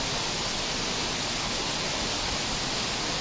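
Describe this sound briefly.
Waterfall: falling water making a steady, even hiss that does not change.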